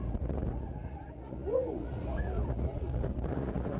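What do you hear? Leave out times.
Heavy wind buffeting the microphone on a swinging, spinning Zamperla Disco ride, a low, steady rumble.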